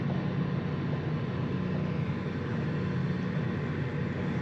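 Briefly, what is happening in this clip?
Hitachi EX200 excavator's diesel engine running steadily under load as the boom and bucket push against the ground to reseat a thrown crawler track, with a thin steady whine and a few sharp metallic knocks.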